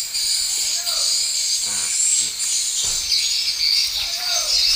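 Steady high-pitched chorus of insects with birds chirping over it, and a few short calls rising and falling.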